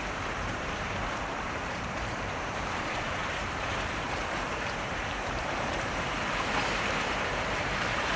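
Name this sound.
wind and water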